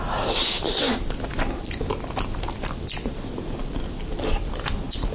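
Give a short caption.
Close-miked chewing of a soft, cheesy rice casserole, with many small wet mouth clicks and smacks.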